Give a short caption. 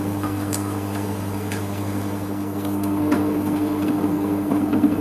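Soldering iron tip working on a circuit board to lift off a small SMD capacitor: a few faint, sharp ticks over a quiet, steady hum.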